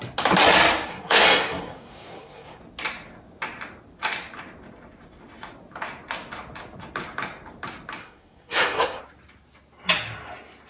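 Snowmobile skis and hand tools being handled as one ski comes off the front spindle and another goes on: two loud knocks about a second in, then a string of lighter metal and plastic clicks and taps, with another clunk near the end.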